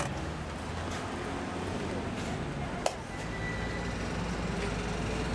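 Steady rush of an electric fan blowing air over a charcoal grill to liven the coals, with a few sharp clicks from the metal grill.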